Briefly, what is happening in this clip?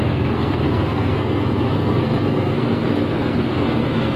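Mahindra 265 DI tractor's three-cylinder diesel engine running steadily while it drives a grain thresher, the engine's even drone mixed with the thresher's continuous mechanical whirr and rattle.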